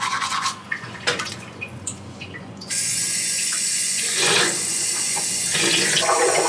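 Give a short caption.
Water running from a tap into a sink.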